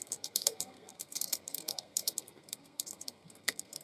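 Typing on a computer keyboard: a quick, irregular run of light keystrokes as a line of text is typed.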